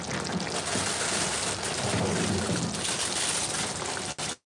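Pan of ground-beef chili simmering and sizzling on the stove, a steady crackling hiss; the sound cuts out briefly near the end.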